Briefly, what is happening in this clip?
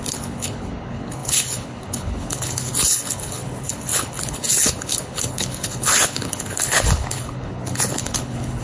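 Foil wrapper of a Panini trading card pack being torn open and crinkled by hand.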